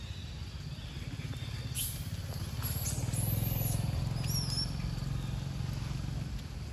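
Low steady rumble that swells around the middle, with several short high squeals from a running macaque troop between about one and a half and four and a half seconds in.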